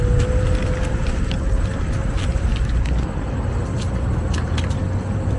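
Electric scooter motor whining at one steady pitch that creeps slightly upward as the scooter gathers speed, over low wind and road rumble, with a few light clicks.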